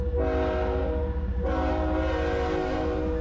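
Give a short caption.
Diesel freight locomotive's air horn sounding a long show-horn sequence.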